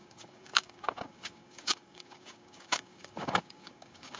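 Wooden fence-picket boards with double-sided tape being handled and pressed down on a CNC router bed: irregular sharp clicks, taps and rustles, with a duller knock about three and a half seconds in.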